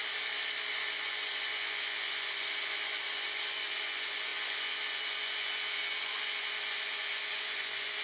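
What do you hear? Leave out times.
Belt grinder running with a steel push dagger blade held against the abrasive belt: a steady grinding hiss as the blade's bevel is ground, over the machine's steady hum.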